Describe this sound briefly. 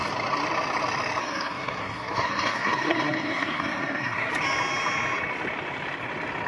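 Busy hall hubbub of visitors' voices and background noise.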